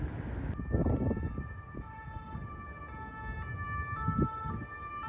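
Emergency-vehicle siren sounding from about a second in, its pitch stepping back and forth between notes, over low street rumble.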